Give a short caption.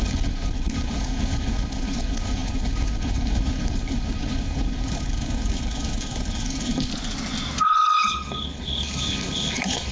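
Steady low rumble of riding noise picked up by a bicycle-mounted recorder: tyres on the road and vibration, at an even level throughout.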